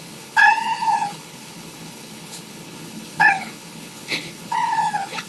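Tabby cat meowing three times, each call rising then falling in pitch, the middle one short: crying to be let out of a closed door.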